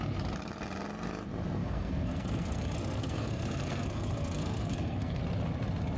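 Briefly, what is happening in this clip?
A procession of cruiser motorcycles riding past, several engines running together with a steady, low engine sound.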